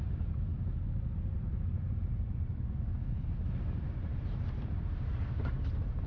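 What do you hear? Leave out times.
ATV engine running as the machine rides along, a steady low drone.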